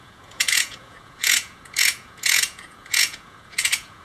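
3D-printed plastic wind-up fan being wound by hand, its gear mechanism giving six short bursts of rapid clicking, one for each winding stroke, as the spring is tightened.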